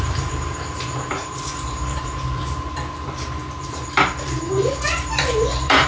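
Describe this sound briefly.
Eating by hand from glass plates: fingers working rice on the plates.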